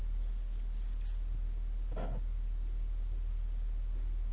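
Steady low rumble with no clear pitch, with one short faint sound about two seconds in.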